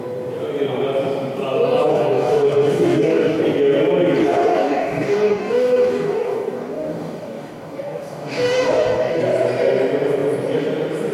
Recordist: Tamar Elene Tsertsvadze
Description: On a sunny day inside the church. Ceremony of Christening. Recorded with ZOOM H2N Handy Recorder.